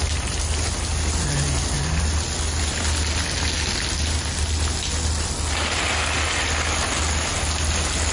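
Water spraying from watering onto plants and ground: a steady, rain-like patter. About five and a half seconds in it suddenly gets louder and hissier.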